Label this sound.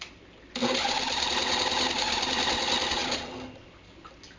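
drill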